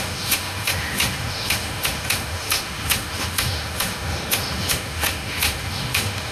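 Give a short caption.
Manual hedge shears snipping ficus foliage and twigs.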